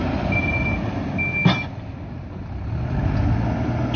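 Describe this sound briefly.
Hidromek 102S Supra backhoe loader's diesel engine working under load as it pushes earth.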